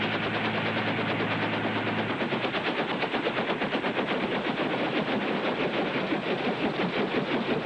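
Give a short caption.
Bell 47 helicopter running on the ground, its rotor beating in a rapid, even chop.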